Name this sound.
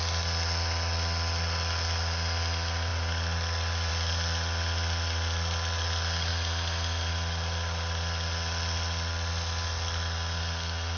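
sprayer pump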